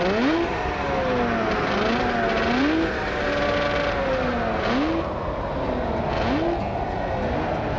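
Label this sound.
vehicle engine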